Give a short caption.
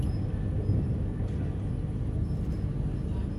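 Steady low rumble of Queensland Rail's electric Tilt Train, heard from inside the carriage as it moves off from the station.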